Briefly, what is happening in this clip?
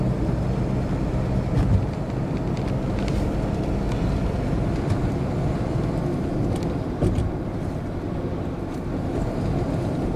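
Car driving on a paved road, heard from inside the cabin: steady engine and tyre noise with a low hum.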